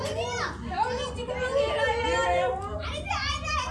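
Several children shouting and calling out excitedly, their voices overlapping, over a low steady hum.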